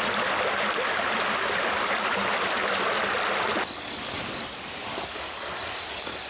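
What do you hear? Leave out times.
Steady rushing of a stream flowing over stones.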